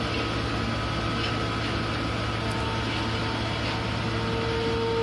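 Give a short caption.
Asphalt paver working as a dump truck feeds it asphalt: a steady machine drone with a high whine that wavers a little, and faint scattered ticks.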